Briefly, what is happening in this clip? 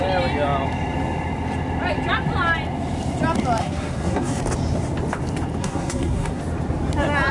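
A steady low mechanical drone, with brief indistinct voices of people on deck calling over it a few times.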